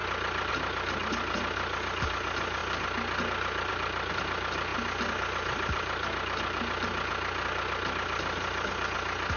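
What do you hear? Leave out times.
Engine running steadily at an even speed.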